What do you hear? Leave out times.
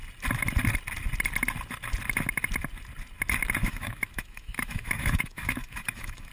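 Mountain bike riding fast over a rough dirt trail: the bike rattling and clattering over bumps in an uneven stream of knocks, under a steady rush of wind on the camera's microphone.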